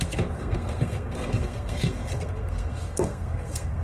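Hands rubbing and pressing on the plastic housing of a laser printer's fuser unit, with a few small plastic clicks; the sharpest click comes about three seconds in.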